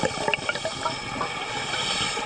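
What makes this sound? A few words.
underwater water noise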